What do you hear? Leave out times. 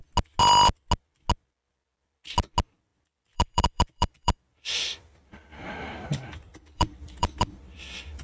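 Typing on a mechanical keyboard with Kailh Box Pink switches: a run of sharp key clicks at an uneven typing pace.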